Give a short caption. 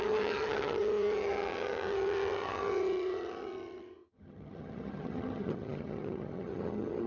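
Honda CBR 650R inline-four engine running on a dyno through a Dominator aftermarket exhaust.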